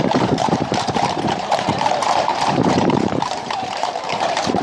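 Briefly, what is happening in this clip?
Many horses walking on a tarmac road, their hooves clip-clopping in a dense, continuous overlapping clatter.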